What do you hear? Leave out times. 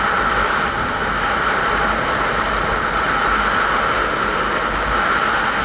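Steady wind rush and engine drone of a motorcycle cruising at highway speed, picked up by a camera mounted on the bike.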